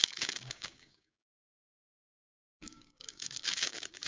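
Foil trading-card packs being torn open and crinkled by hand. There are two bursts of ripping and crackling with about a second and a half of dead silence between them.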